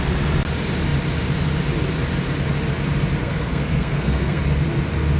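Steady low rumble and hiss of a Boeing 787-8 taxiing, heard from inside the passenger cabin.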